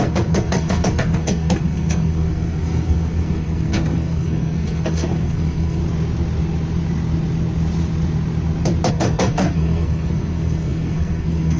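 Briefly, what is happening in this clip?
Steady low machine hum of a commercial kitchen over deep-fryer oil frying doughnuts.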